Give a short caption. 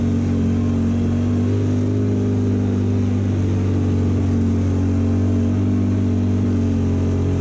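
Linhai 300 ATV engine running under way, heard from the rider's seat.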